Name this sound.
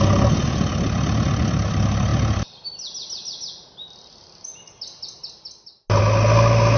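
engine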